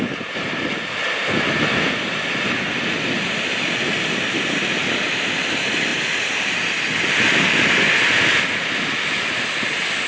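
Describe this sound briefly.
Passenger train, a class 163 electric locomotive and its coaches, rolling past on the rails.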